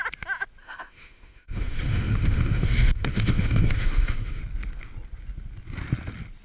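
A voice briefly. Then, about one and a half seconds in, a sudden loud rush of wind buffeting a point-of-view camera's microphone as a snowboard slides through powder snow. It eases off toward the end.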